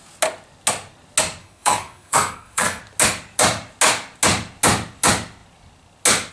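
A hammer tapping on the wooden frame of a chalkboard: a quick, even run of about a dozen light knocks, roughly two to three a second, then a pause and one last tap near the end.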